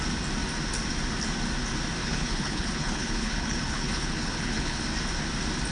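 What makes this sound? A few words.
puppy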